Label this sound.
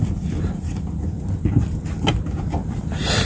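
cup holder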